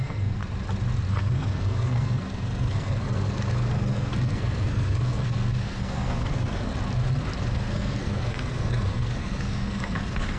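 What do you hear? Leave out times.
Motorboat engine running steadily, a low hum, with occasional clicks and knocks.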